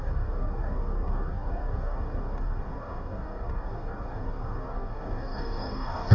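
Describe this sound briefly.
Steady low rumble of idling traffic heard through a dashcam.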